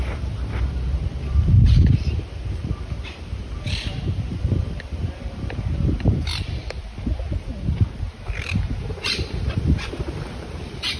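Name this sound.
bird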